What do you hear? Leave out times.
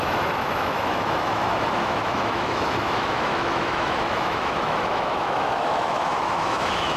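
City street traffic heard from a moving bicycle: cars and taxis running past, over a steady rush of road and wind noise.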